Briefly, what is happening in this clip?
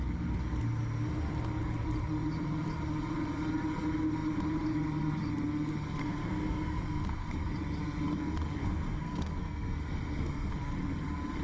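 Wind rushing over the microphone of a handlebar-mounted action camera on a moving bicycle, mixed with traffic on the road alongside.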